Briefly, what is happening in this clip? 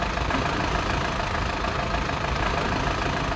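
Otokar midibus's diesel engine running steadily as the bus pulls up to the stop and idles.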